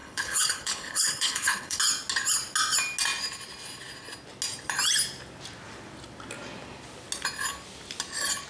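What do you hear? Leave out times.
Stainless steel spoon scraping and clinking against a small steel bowl as it is scraped clean. The clinks ring brightly.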